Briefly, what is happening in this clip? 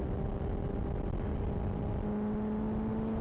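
A vehicle engine running at road speed under a loud, steady rush of wind noise.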